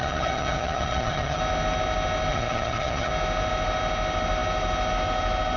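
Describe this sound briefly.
Steady mechanical hum with a high whine over a low rumble, from the aircraft filming overhead.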